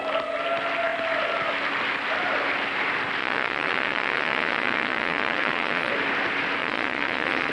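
A banquet-hall audience applauding steadily, with a few voices cheering in the first couple of seconds. The applause thanks the race crew in the balcony and eases off slightly near the end.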